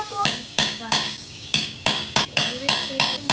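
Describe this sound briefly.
Ball-peen hammer striking a rivet setter, setting metal rivets through the edge of a leather sheath on a wooden block.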